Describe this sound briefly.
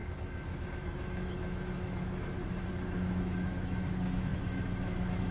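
Canadian Pacific freight train rolling past at a level crossing, with rumble from the wheels and cars.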